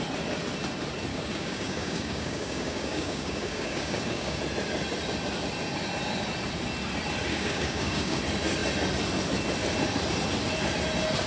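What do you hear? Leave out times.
Mixed freight train rolling steadily through a grade crossing: the even rumble and clatter of the cars' wheels on the rails as car after car passes close by.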